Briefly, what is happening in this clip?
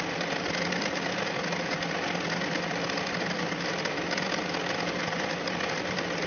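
Redline Mini multi-needle embroidery machine running steadily, stitching a design into fabric held in its hoop.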